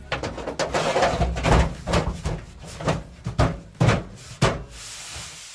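A series of about eight irregular knocks and thuds over a low rumble, fading away near the end.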